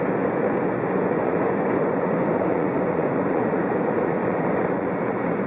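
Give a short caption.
Helicopter engine and rotor noise heard steadily from inside the cabin in cruising flight: a dense, unbroken drone with faint steady whines over it.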